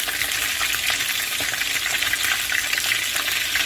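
Two whole snapper shallow-frying in hot oil in a pan: a steady, dense sizzle full of small crackling pops.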